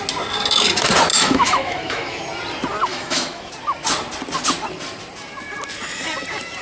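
Young Aseel chickens clucking and peeping in short, scattered calls, with a few sharp knocks about half a second in.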